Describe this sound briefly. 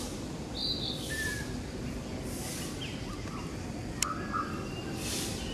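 Outdoor ambience of birds chirping in short scattered calls over a steady low background hiss.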